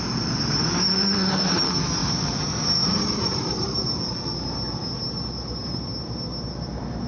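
Small brushless-motor quadcopter with its propellers spinning, a whine of several steady high-pitched tones. It gets louder as the quad throttles up and lifts off about half a second in, then fades as it climbs away.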